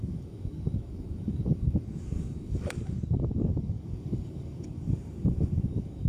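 Golf iron swung through with a brief swish, ending in one sharp crack as it strikes the ball off the turf a little before halfway. Low wind rumble on the microphone runs underneath.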